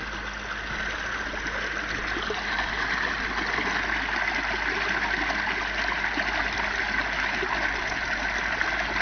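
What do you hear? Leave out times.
Small waterfall pouring into a stream pool: steady rushing water.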